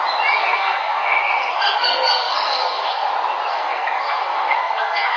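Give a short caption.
Several birds chirping and singing in an early-morning chorus, many short calls overlapping, over a steady background hiss of outdoor ambience.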